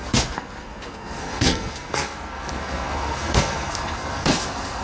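Wet laundry being shaken out with sharp snaps: four loud flaps at irregular intervals and one fainter one.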